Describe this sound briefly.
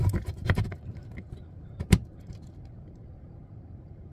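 Knife cutting through a pineapple's hard rind on a cutting board: short stretches of sawing and scraping with scattered sharp knocks of the blade and fruit against the board.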